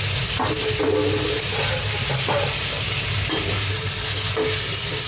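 Onions, chopped tomatoes and green chillies sizzling in hot oil in a non-stick kadai while a metal spatula stirs them, scraping and clinking against the pan about once a second.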